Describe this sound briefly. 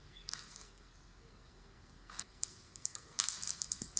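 Cut branches and brush rustling and crackling as they are gathered and moved onto a pile, in a series of short bursts.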